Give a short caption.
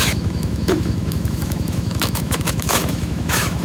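Fresh banana leaf being cut with a small knife and handled, the stiff leaf rustling and tearing. A few sharp cracks stand out along the way.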